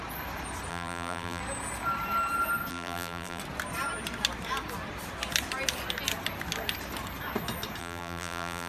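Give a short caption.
Busy city street noise with traffic and background voices, and scattered sharp clicks and knocks.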